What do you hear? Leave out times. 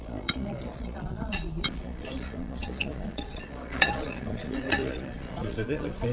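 Metal cutlery clinking and scraping against china plates in a scatter of sharp clinks.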